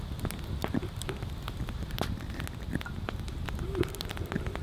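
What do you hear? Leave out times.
Wood campfire crackling: scattered, irregular sharp pops and ticks over a faint steady hiss.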